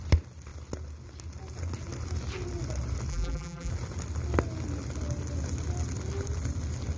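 Sauce-coated boneless chicken feet sizzling and crackling on a hot grill grate, with a few sharp pops, the loudest about a third of a second in and another a little past the middle.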